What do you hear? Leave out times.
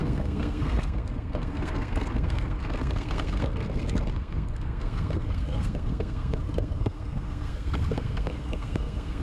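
Trek Remedy full-suspension mountain bike descending a rough dirt singletrack at speed: wind rushing over the camera microphone, with tyre noise and a constant run of clicks and rattles from the bike over the bumpy trail.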